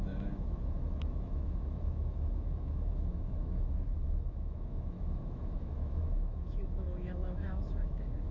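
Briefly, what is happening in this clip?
Car driving slowly along a quiet road: a steady low rumble of engine and tyre noise, with a few faint brief sounds over it.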